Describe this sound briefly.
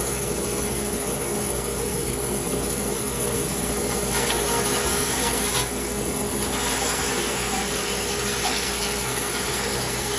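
A machine running steadily with a constant, even hum.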